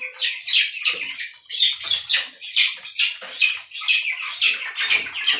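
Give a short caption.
A pen full of young broiler chickens peeping densely and continuously in high, rapid chirps.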